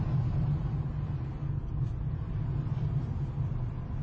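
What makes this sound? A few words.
car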